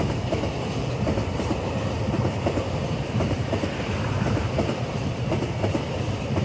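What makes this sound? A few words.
freight train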